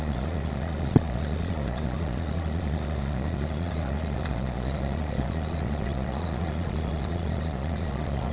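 Steady low drone of an idling vehicle engine, with no revving, and one sharp click about a second in.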